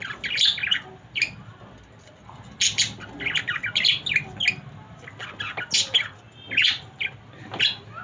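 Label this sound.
budgie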